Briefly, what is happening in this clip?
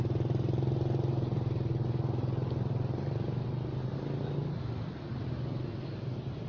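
Small motorcycle engine running steadily close by.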